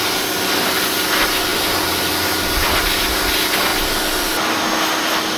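Portland 1750 PSI electric pressure washer running, a steady hiss of the high-pressure water jet spraying over the steady hum of its motor and pump.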